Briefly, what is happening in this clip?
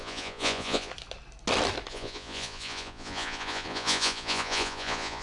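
Wrapper of a Dove dark chocolate crinkling as it is handled and unwrapped: rapid crackles throughout.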